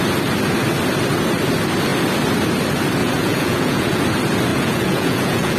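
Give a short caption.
Water rushing steadily in a cave: an even, unbroken rush with no separate splashes or drips.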